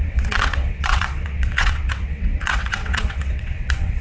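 A plastic 3x3 Rubik's cube being turned by hand, its layers giving a string of faint clicks, about six in four seconds.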